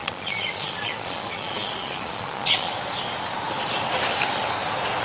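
Small birds chirping now and then over steady outdoor background noise, with one short click about two and a half seconds in.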